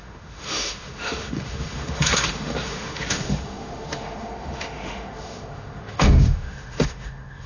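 Rustling and shuffling as someone climbs out of a car seat, then a car door slams shut with a heavy thud about six seconds in, followed by a lighter knock.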